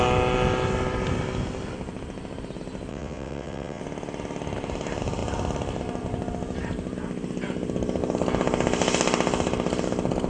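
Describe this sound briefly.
Large radio-controlled model airplane's propeller engine flying past, its pitch sweeping up and down as it passes and changes throttle.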